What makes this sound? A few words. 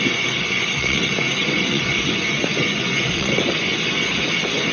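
traffic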